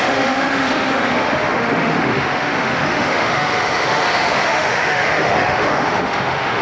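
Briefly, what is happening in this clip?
Antique Brockway trucks driving past in a convoy, a steady engine drone with tyre and road noise.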